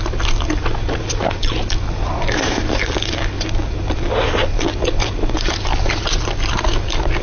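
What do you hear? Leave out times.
Close-miked eating: a person biting and chewing skewered sausage and braised meat, with many short wet mouth clicks and several louder bites scattered through.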